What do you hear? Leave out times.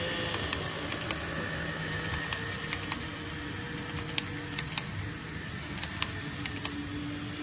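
N-gauge model electric train, a TOMIX E231 series, running along plastic track: a steady faint motor hum with frequent sharp clicks as its wheels pass over the rail joints.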